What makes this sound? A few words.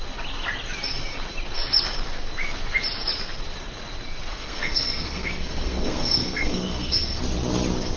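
bird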